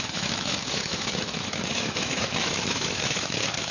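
Ground fountain firework (anar) spraying sparks: a steady hiss with many fine crackles.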